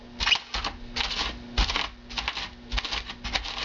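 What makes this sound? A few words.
foam carving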